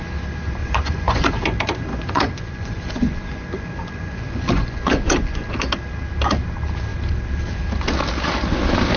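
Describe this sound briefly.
Rooftop tent on a pickup's canopy being opened by hand: a series of knocks, clunks and clicks from its frame and fittings.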